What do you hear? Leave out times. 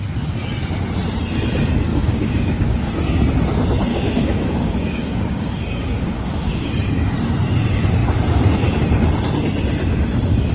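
Florida East Coast intermodal freight train's double-stack and trailer cars rolling past close by.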